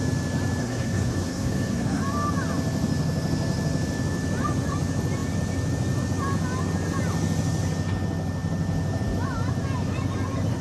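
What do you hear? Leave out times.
Helicopter engine and rotor noise inside the cabin: a steady drone with a thin, steady high whine over it.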